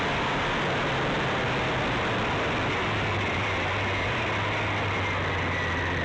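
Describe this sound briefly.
Riding a motorcycle at road speed: loud wind noise on the microphone over the steady drone of the engine, whose pitch slowly rises and falls with speed.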